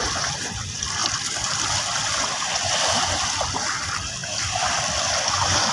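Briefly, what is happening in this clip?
Small sea waves washing and splashing over flat shoreline rocks, with water swirling and trickling off them.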